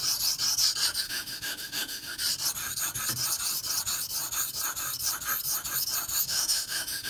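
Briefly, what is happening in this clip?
Steel knife blade (154CM) scraped back and forth on a coarse 500-grit whetstone, a continuous rapid rasping of strokes grinding chips out of the edge.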